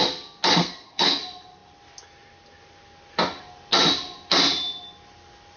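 Brass hammer striking the end of a furnace blower shaft to drive it out, the shaft held tight by a bearing seized onto it. There are six ringing metallic blows in two sets of three, with a pause of about two seconds between the sets.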